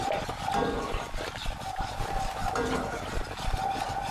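Wire whisk repeatedly scraping and clicking against a cast-iron skillet, stirring stock into a thick butter-and-flour roux, over a light sizzle from the hot pan.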